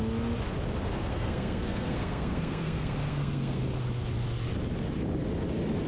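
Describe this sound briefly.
Sport motorcycle engine heard from the rider's seat under heavy wind noise.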